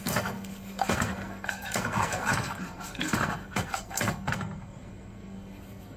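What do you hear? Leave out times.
A metal spoon knocks and scrapes in a nonstick frying pan as pasta is stirred and tossed.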